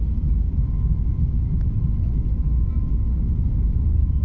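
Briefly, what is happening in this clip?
Cabin noise of a Boeing 737 MAX 8 on its takeoff roll, heard from inside the cabin: a loud, steady low rumble from the engines at takeoff thrust and the wheels on the runway.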